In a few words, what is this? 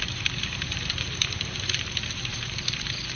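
insects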